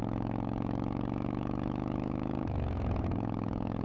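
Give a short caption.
Harley-Davidson Forty-Eight's V-twin running through a Vance & Hines exhaust at a steady engine speed under way.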